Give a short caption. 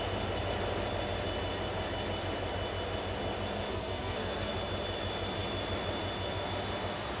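Diesel-hauled coal train running: a low diesel engine drone and a rumble of hopper wagons, with a steady high wheel squeal over it, slowly growing quieter.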